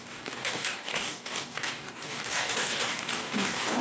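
Sterile glove packaging being opened and unwrapped by hand: irregular crinkling and crackling of the plastic and paper wrapper, with many small clicks.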